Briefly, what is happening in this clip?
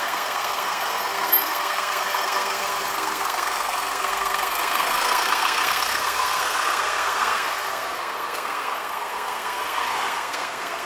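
Street traffic noise.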